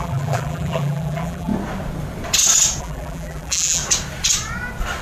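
Caged yuhina calling in short, high-pitched bursts, the first about two and a half seconds in and then several more in quick succession, with a couple of thin curving notes among them.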